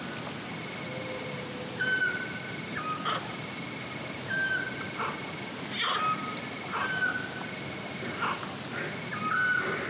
SBG, Mas Reig - Noche
Un paisaje sonoro nocturno de gran riqueza y densidad en Mas Reig, con la presencia de autillos y algún otro ave, anfibios en la balsa y sonidos distantes procedentes desde los campos colindantes, sobre el fondo continuo producido por los insectos en esta época del año.